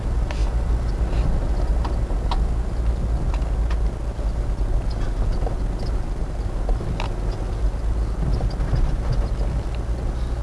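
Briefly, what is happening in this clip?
Inside a vehicle driving slowly along a rough unsurfaced lane: steady low rumble of engine and tyres, with frequent short knocks and rattles as it jolts over the track.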